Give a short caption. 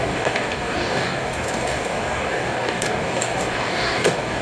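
Metal hook pick working the pin stacks of a Master Lock No. 570 padlock under light tension from a tension wrench: a dozen or so small, irregularly spaced clicks as the pick probes the pins, searching for the first binding pin.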